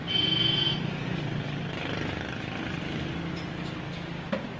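Steady vehicle engine and traffic noise, with a short high tone lasting under a second near the start.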